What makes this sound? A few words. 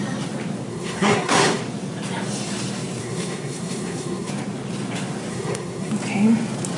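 scissors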